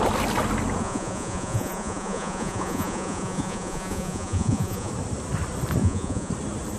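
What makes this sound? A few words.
fish splashing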